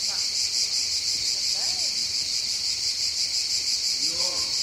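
Cicadas buzzing as a steady, high-pitched chorus, with faint distant voices about two seconds in and again near the end.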